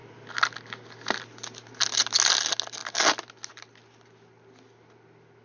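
Foil wrapper of a trading-card pack being torn open and crinkled: a few light crackles, then a loud tearing rustle for about a second and a half around one and a half seconds in.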